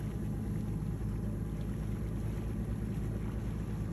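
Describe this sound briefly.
Boat engine running with a steady low drone, under the rush of water along the hull and wind on the microphone.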